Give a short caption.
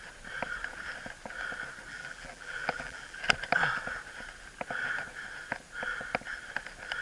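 Mountain bike riding over a rough dirt singletrack.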